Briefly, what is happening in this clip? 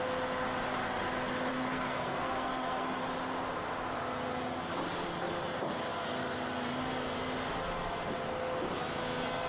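Hyundai HX220AL tracked excavator's diesel engine and hydraulics running under load, a steady drone with a held whine, while it dumps wood chips and digs into the pile.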